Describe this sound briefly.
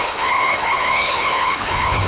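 Rushing water of a small creek waterfall, with a bird calling in a quick, even series of short notes.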